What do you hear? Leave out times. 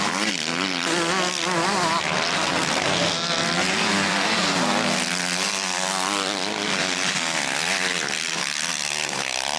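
Motocross bike engines racing on the track, revving up and down over and over as riders work through corners and over bumps, with the pitch rising and falling continually.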